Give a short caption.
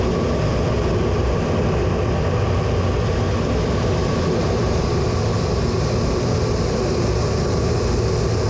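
Steady in-cockpit noise of an A-10 Thunderbolt II in flight: its twin General Electric TF34 turbofan engines and the rush of air, heard as a loud, even drone with a constant hum.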